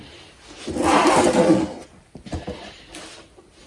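Fine dry sand poured from a ceramic tray into a wooden sand toy box: a rustling hiss lasting about a second, followed by a couple of light knocks.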